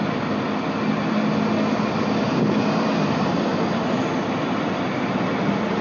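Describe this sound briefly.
Class 66 diesel locomotive's two-stroke V12 engine running steadily while shunting steel wagons.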